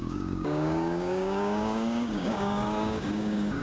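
Kawasaki ZX-10R inline-four engine accelerating away on the road. The engine note climbs steadily from about half a second in, dips briefly at an upshift just over one and a half seconds in, then runs on at a steadier pitch.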